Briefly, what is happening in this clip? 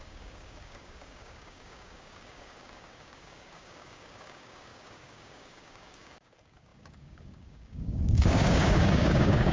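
Steady heavy rain with two loud thunderclaps.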